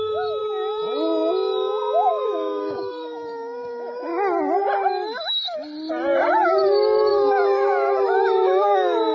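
A pack of grey wolves howling in chorus, joined by a woman howling through cupped hands. Long overlapping howls glide up and down in pitch. There is a brief lull a little past halfway, then the chorus swells louder.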